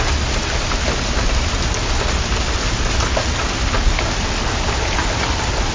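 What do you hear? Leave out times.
Steady rain falling in a thunderstorm, as an even hiss of drops.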